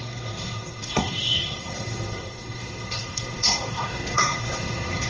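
Hands mixing and kneading rice flour dough in a stainless steel bowl, with soft scraping and three sharp metallic clinks from the steel bowl and tumbler, one about a second in and two a little later.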